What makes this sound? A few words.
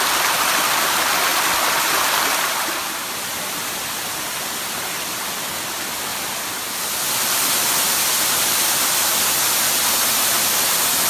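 waterfall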